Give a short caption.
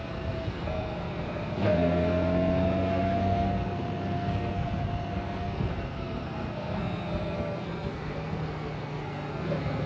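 Honda Gold Wing DCT's flat-six engine running under way.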